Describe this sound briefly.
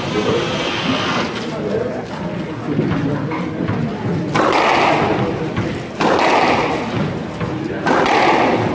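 Squash ball struck hard by a racket and smacking off the court walls during a warm-up, each hit echoing in the hall.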